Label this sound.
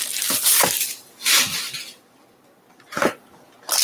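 card packaging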